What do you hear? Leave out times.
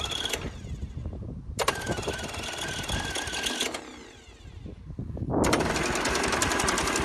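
Electric starter cranking a Nissan Diesel (UD) four-cylinder two-stroke diesel that has stood unused for 17 years. It turns over with a fast, even beat in three bursts.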